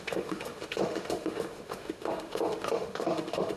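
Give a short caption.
Silicone spatula stirring thick cake batter in a glass mixing bowl as buttermilk is worked into the flour and butter: quick, repeated strokes and taps against the glass.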